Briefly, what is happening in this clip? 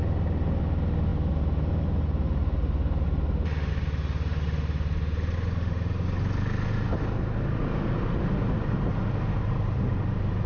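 A vehicle engine running steadily at a near-constant speed, its pitch shifting slightly a few times.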